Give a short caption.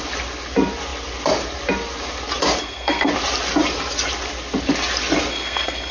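A wooden spoon stirring chicken pieces in a stainless steel pot, knocking and scraping against the metal in irregular strokes.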